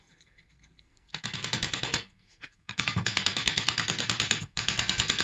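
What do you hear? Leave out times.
Pneumatic air hammer (air chisel) hammering against the crimped metal cap of an inner CV joint, splitting its seam to free the old boot.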